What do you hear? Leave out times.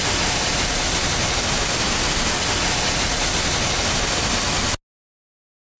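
Television static.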